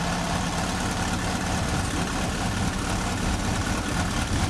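Motorglider's propeller engine idling steadily on the ground, a continuous low drone with an even hiss over it.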